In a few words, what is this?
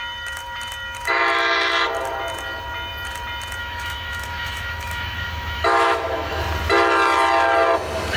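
train horn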